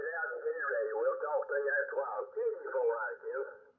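Single-sideband voice from a 75-meter rag-chew received on a Yaesu FTdx5000 transceiver. It sounds thin and narrow, with no deep bass or crisp treble, because the DSP filtering and the IF shift are set to bring back some of the low end. The transmission breaks off just before the end.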